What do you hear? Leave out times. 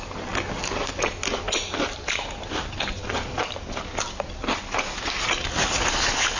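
A person chewing crunchy biscuit close to a clip-on microphone: dense, irregular crunching and crackling, over a steady low hum.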